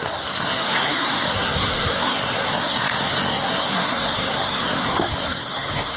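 Steady outdoor background hiss, with a few faint clicks and one sharper click about five seconds in.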